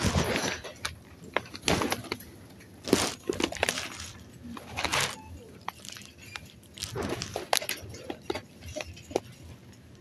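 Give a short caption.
Handling noise: irregular rustling and crinkling with scattered sharp clicks, from hands moving shrink-wrapped coffee-capsule boxes and the phone held close to the microphone.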